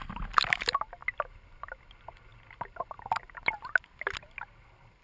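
Sea water splashing and gurgling around a camera dipped at and just below the surface, with irregular short knocks and clicks.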